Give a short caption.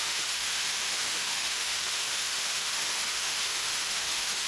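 Bayad Waterfall, a little waterfall falling down a rock face into a shallow pool: a steady, even rush of falling water.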